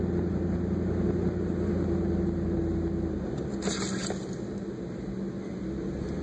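Vehicle engine running steadily, heard from inside the cab while driving slowly on a sandy trail. The engine note eases off about three seconds in, and a brief noise comes about halfway through.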